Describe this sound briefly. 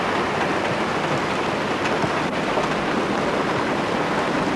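Steady rushing noise that swells and ebbs slowly, without any clicks or tones.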